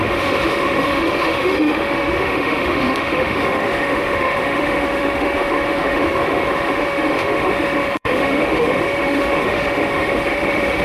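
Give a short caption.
Electric dough-kneading machine running steadily as it mixes wheat flour and water into dough: a constant motor hum with a steady whine.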